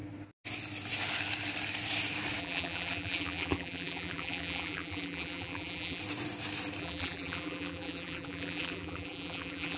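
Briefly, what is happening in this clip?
Dry ingredients tipped into a plastic bowl of glutinous rice flour, with a few sharp knocks over a steady low hum.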